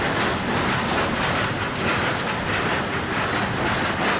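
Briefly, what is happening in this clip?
Freight train of hopper wagons rolling past, steel wheels clattering over the rail joints in a steady run of clicks.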